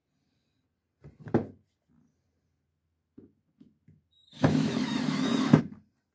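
Cordless drill running for a little over a second, boring into the edge of a laminated board panel, with a steady motor hum and a high whine. A few light knocks come before it, and a brief bump near the end.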